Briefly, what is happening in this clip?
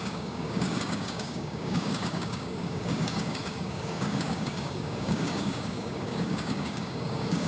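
Norfolk Southern freight train of covered hopper cars rolling past at speed: steady wheel and rail noise, with a regular clickety-clack of the wheels running over the rail joints.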